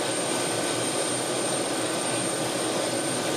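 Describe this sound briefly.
MD 500-series turbine helicopter running steadily on the ground: a steady high whine over an even rushing noise.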